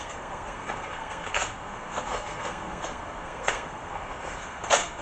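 Small cutter knife scraping and shaving at a model viaduct in short, scratchy strokes, faint at first and a few louder ones near the end.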